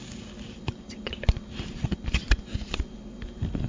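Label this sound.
eyelash tray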